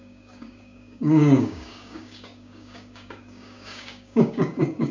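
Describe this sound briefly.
A man with a mouthful of pie making appreciative closed-mouth sounds.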